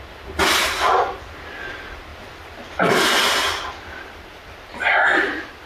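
A man breathing hard from exertion while straining against a towel: a sharp exhale about half a second in, a louder, longer breath out a little past the middle that carries a breathy "There", and another breath near the end.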